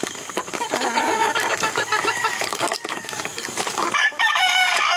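A flock of young chickens clucking while pecking at feed, with many short, sharp pecking clicks. About four seconds in a rooster crows, a long call that is the loudest sound.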